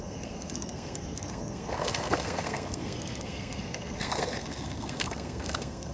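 Hooked bass splashing at the water's surface twice, about two and four seconds in, as it is reeled toward the bank, over a steady low rumble.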